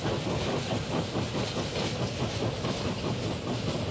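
Two QJ-class 2-10-2 steam locomotives double-heading a freight train, working along with a fast, steady beat of exhaust and the clatter of wheels on the rails.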